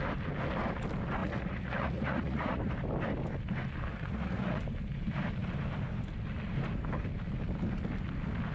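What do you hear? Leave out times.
Wind buffeting the microphone and tyre rumble from a mountain bike riding a rocky dirt trail, with frequent sharp clicks and rattles as the bike jolts over stones.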